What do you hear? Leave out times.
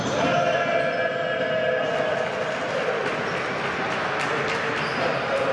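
Basketball game in play: a ball bouncing on a hardwood court, with players' and spectators' voices mixed in.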